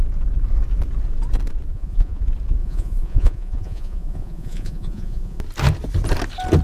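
Inside a pickup truck's cab, a steady low rumble of the truck running and rolling slowly. Near the end come several clicks and knocks as it is stopped and the driver's door is opened, and the truck's warning chime starts beeping in a steady repeating pattern.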